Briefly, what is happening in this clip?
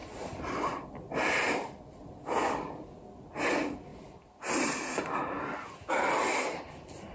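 A woman breathing audibly close to the microphone.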